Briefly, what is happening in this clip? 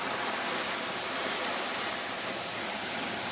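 Surf breaking and washing through the shallows at the water's edge: a loud, steady rush of waves.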